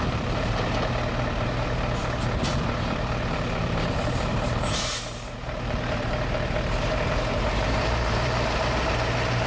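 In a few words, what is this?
truck engine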